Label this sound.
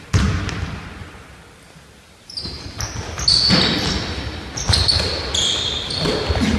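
basketball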